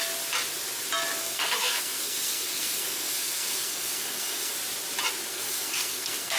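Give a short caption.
Diced mushrooms sizzling in hot oil in a frying pan as they are stirred together with beef broth base.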